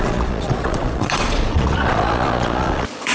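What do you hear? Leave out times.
Table tennis rally.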